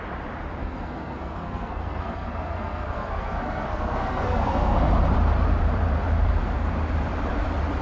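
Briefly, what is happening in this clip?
Urban street traffic.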